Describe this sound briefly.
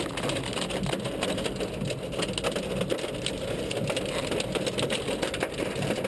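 Hail and heavy rain drumming on a car's roof and windscreen, heard from inside the cabin as a loud, dense, continuous patter of small impacts.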